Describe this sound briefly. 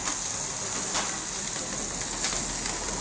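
Ham, bacon, a beef patty and cheese sizzling on a hot flat-top griddle, a steady frying hiss, with a metal spatula clicking and scraping on the steel now and then.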